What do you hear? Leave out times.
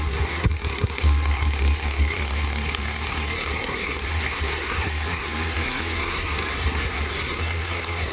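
Racing go-kart's engine running hard at speed.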